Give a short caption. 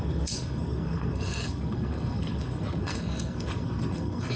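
Close-up eating sounds of people chewing and slurping stir-fried chowmein noodles, wet mouth noises with a few sharp clicks scattered through.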